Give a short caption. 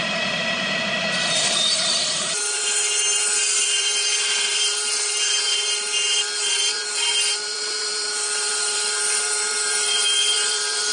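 A Hitachi combination woodworking machine's table saw running and ripping pallet boards fed along the fence.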